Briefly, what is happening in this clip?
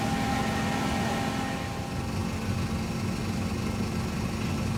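Steady mechanical hum of a Hong Kong Light Rail vehicle and rail equipment at the stop, low rumble with a faint high whine.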